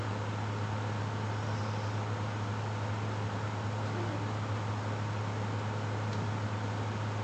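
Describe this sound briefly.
A steady, loud electrical hum over a constant rushing noise, like a motor-driven appliance such as a fan running. It does not change at all.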